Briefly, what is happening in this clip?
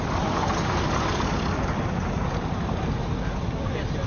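Early brass-era car engines running with a heavy low rumble as the cars pull away one after another.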